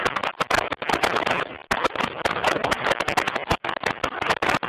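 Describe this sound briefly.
Loud, choppy rush of wind buffeting the microphone of a camera on a moving motorcycle at road speed, mixed with the bike's running noise, cutting in and out briefly many times.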